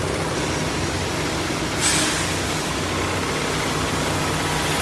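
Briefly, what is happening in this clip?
Semi truck's diesel engine idling, heard close up in the open engine bay.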